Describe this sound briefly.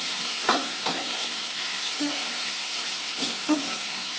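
Chicken mince with sliced onion, carrot and capsicum sizzling steadily in hot oil in a nonstick frying pan, stirred with a wooden spatula that scrapes and knocks against the pan a few times.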